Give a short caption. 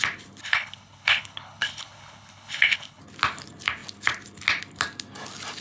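Wooden spoon stirring natto, avocado and shredded seaweed in a white ceramic bowl.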